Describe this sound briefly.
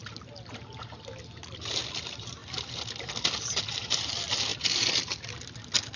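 River water trickling and lapping against concrete bank blocks.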